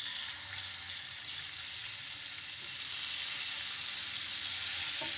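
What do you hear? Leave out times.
Spice paste and whole spices sizzling in oil in a pan, with a few sharp knocks of a wooden spatula.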